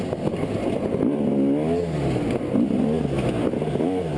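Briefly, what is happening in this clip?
Dirt bike engine heard from on the bike, revving up and down over and over as the rider twists the throttle and shifts along a rough trail.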